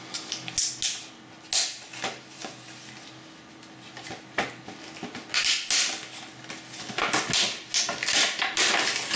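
Clear plastic blister packaging being handled and pried open by hand, heard as irregular sharp clicks and crinkles. They are sparse at first and come thicker in the second half.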